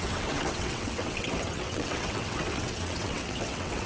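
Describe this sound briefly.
Steady rain falling on a wet, puddled patio, heard through an open door.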